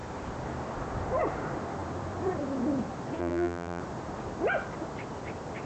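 Kleinspitz puppies making a few short, high, rising yips as they play, with a low wavering growl around the middle.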